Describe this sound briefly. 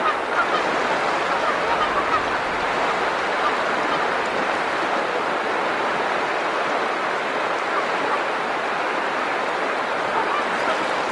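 Sea surf washing steadily against a rocky shore.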